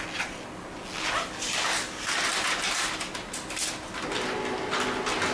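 A wrapped ream of printer paper being handled, its wrapper rustling in irregular bursts for a couple of seconds. Near the end, a laser printer's motor starts up with a steady hum.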